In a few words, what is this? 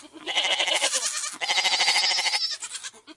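woman's voice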